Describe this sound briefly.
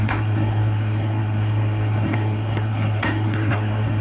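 A pit bull terrier chewing a chew toy.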